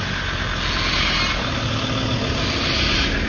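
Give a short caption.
A 4WD ute's engine running at low speed as it tows a caravan along a dirt track, growing louder as it draws closer.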